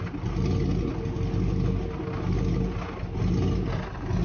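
Corvette LS3 V8 idling, heard at the rear of the car, with a deep, low exhaust note that swells and eases about once a second.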